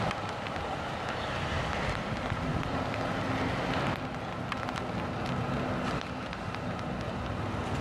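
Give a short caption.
Oslo street trams running on their rails.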